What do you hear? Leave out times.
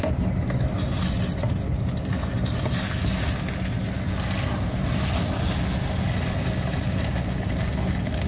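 Egg and shimeji mushroom omelet sizzling in oil in a non-stick wok.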